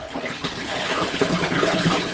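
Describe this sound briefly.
Water rushing and gurgling as an aquaponics gravel grow bed flushes, draining out through its siphon valve.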